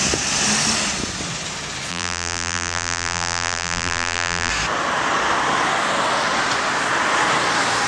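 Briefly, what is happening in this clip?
Road traffic: cars driving past with engine and tyre noise.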